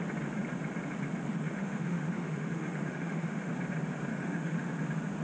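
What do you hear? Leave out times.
OO gauge model train running on the layout, a steady rumble of its motor and wheels on the track with faint fine ticking.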